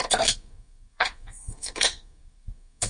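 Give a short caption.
Tarot cards being shuffled by hand.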